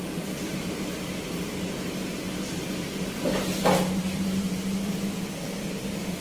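A steady low hum with a faint hiss throughout, and one brief knock about three and a half seconds in.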